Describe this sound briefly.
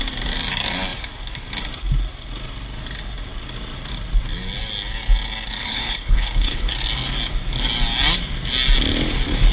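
Off-road enduro motorcycle heard from on board while riding a dirt track: the engine's revs rise and fall again and again with throttle and gear changes.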